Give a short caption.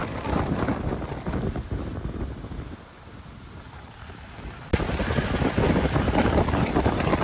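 Wind buffeting the microphone over the road noise of a moving car.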